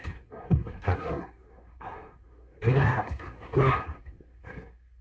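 A Great Dane and a cat sparring on a wooden floor: a few short animal vocal noises in bursts, the loudest two about two and a half and three and a half seconds in.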